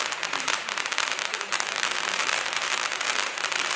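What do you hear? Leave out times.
Firework fountain, the opening stage of a Celtic Fireworks 'Gender Reveal - Boy' fountain-into-barrage cake, burning with a steady crackling hiss.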